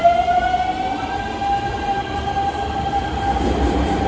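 Electric train's traction motors whining as it accelerates out of the station, the whine rising in pitch and then holding steady. A low rumble grows near the end as another train pulls in.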